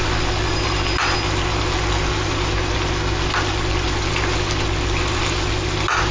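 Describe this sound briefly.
Thick cauliflower-and-pea kurma gravy simmering and sizzling in a pan over a steady low hum, with scattered sharp clicks of a steel knife against the pan as the cauliflower florets are cut in the gravy.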